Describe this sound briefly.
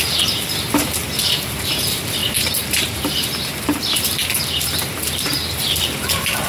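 Rain falling onto a wet concrete patio and potted plants: irregular drops and drips tapping, over a steady low hum.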